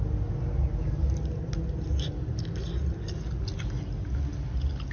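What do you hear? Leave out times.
A person chewing and biting food, with many short wet clicks and smacks from the mouth.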